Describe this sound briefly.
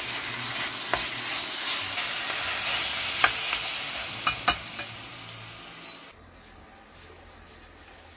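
Sausage and onion pieces sizzling in a pot on an induction cooktop, with a spatula scraping and clicking against the pot as they are stirred.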